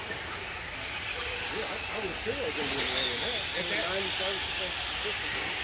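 A pack of 1/10-scale short course RC trucks racing on a dirt track, making a steady hiss with pitches that waver up and down.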